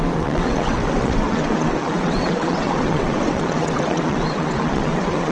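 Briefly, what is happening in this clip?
Mountain trout creek water rippling and rushing steadily.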